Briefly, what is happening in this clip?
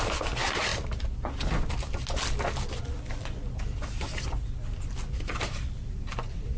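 Brown paper package being torn open and rustled.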